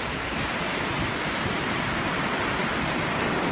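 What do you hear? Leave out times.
Ocean surf breaking and washing up onto a flat sandy beach: a steady rushing hiss of waves.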